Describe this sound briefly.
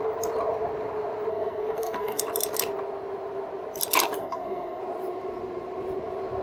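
Electric bike's geared rear hub motor whining steadily under pedal assist, its pitch dropping a little as the speed eases. Several sharp clicks and rattles from the bike's frame and handlebar-mounted gear.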